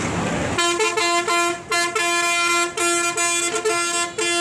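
Street and crowd noise, then from about a second in a loud vehicle horn honking in a quick run of short blasts with brief gaps between them.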